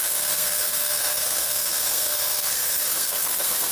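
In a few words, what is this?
angle grinder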